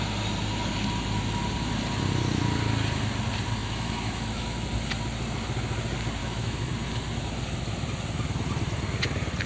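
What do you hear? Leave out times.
Diesel engine of a heavily loaded Mitsubishi Canter truck working under load as it pulls away.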